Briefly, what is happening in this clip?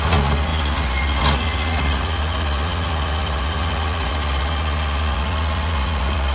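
Kubota M7040 tractor's four-cylinder diesel engine idling steadily.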